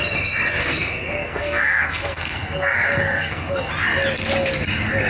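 Several birds calling and singing at once: a quick run of high, falling notes near the start, a low note repeated about three times a second, and harsh calls, loudest a little past one and a half seconds in.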